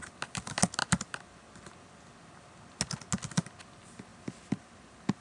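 Typing on a computer keyboard: two quick runs of keystrokes, the second starting about two and a half seconds in, then a few separate clicks near the end.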